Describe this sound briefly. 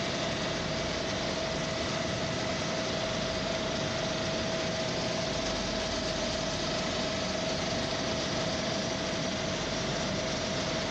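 Large fin fan cooler fan running: a steady rushing drone with a constant mid-pitched whine and low rumble.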